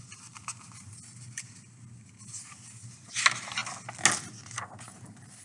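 Paper pages of a large picture book being turned by hand: soft rustling with a few small ticks, then two louder swishes of the page about three and a half and four and a half seconds in, over a low steady hum.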